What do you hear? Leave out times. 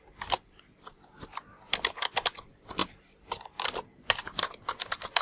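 Computer keyboard typing: single keystroke clicks in uneven clusters with short gaps between them, as a line of code is entered.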